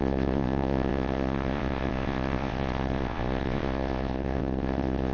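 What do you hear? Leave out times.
Helicopter in flight heard from inside the cabin: loud, steady rotor and engine noise with a thin, steady high whine over it.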